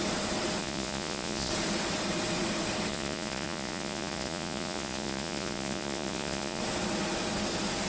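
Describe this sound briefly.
Steady jet aircraft noise, engines and rushing air, with a constant hum and a few fixed tones.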